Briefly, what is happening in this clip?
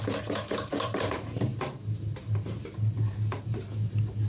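Metal wire whisk beating a creamy mayonnaise dressing in a plastic bowl.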